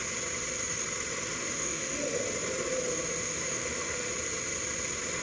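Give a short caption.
Steady industrial machinery drone with a constant high whine, under the hiss of a TIG welding arc on a steel pipe.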